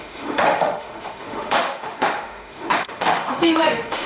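Skateboard on a concrete garage floor: several sharp clacks of the board striking the concrete, roughly half a second to a second apart, with the rumble of its wheels rolling in between.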